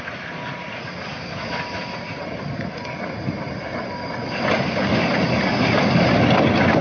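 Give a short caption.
Narrow-gauge steam tank locomotive 99 608, a Saxon IV K, rolling slowly past at close range with steam hissing.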